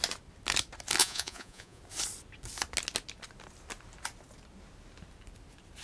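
A foil Pokémon card booster pack being torn open and crinkled in the hands, a run of short crackling rustles in the first half that thins out to faint handling of the cards.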